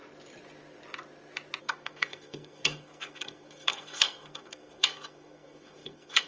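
Irregular light clicks and taps of small plastic parts being handled: a blood pressure monitor's circuit board and air pump being worked loose inside its plastic housing. A faint steady low hum lies underneath.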